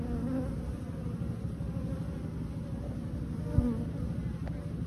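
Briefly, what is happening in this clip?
Honeybees buzzing steadily, the low hum of a colony.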